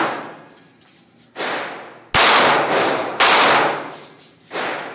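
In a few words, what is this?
pistol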